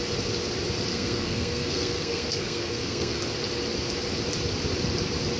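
Steady hiss of rain falling during a thunderstorm, with scattered drops ticking, over a faint steady hum.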